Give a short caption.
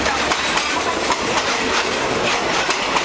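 SRT Alsthom diesel-electric locomotive passing close by with its engine running.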